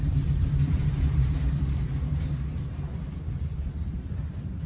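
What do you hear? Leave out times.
Loaded wire roll cage being pushed across a trailer floor.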